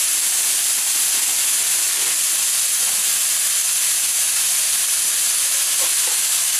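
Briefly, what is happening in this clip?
Pork and vegetables sizzling steadily in a hot frying pan as they are stirred and turned with wooden chopsticks.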